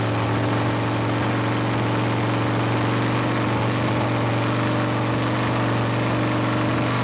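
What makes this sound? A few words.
car engine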